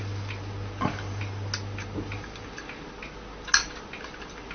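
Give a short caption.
Scattered clicks and light knocks of sheet-metal and plastic parts of a Commodore 1571 floppy drive mechanism being handled and pried apart by hand.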